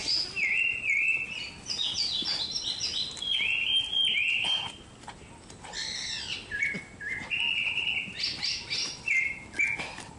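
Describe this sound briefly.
Several wild birds calling: runs of quick, wavering high chirps.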